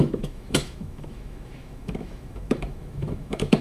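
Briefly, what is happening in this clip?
Small clicks and taps of a Librem 5 smartphone being taken apart by hand, with screws and internal parts being worked loose.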